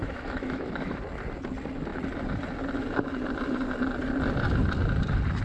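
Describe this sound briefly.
Mountain bike riding down a dirt trail, heard from a helmet or bike-mounted action camera: wind buffeting the microphone and tyres rumbling and rattling over the ground, with a steady buzz that drops out and returns several times.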